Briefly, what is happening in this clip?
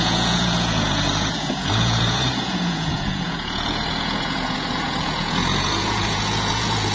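Kubota tractor's diesel engine running as the tractor pushes a front blade through deep paddy-field mud. The engine note sags and climbs back several times as the revs change.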